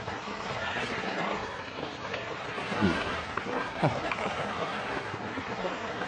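Steady rushing noise, with two brief low muffled hums about three and four seconds in.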